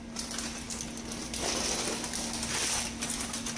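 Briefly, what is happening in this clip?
An aluminium plate lid is lifted off a metal cooking pot.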